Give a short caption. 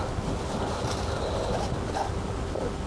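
Steady background hiss between the man's words.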